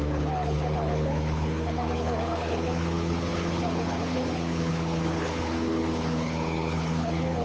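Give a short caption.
Diesel tractor engines running loud and steady with a strong low hum, as two tractors coupled back to back pull against each other in a tochan tug-of-war. A crowd's voices shout over them.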